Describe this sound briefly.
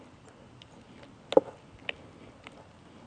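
A metal spoon stirring powdered sugar and sulfuric acid in a glass tumbler, with scattered sharp clinks against the glass.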